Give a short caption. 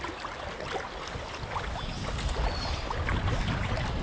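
River water running over a riffle.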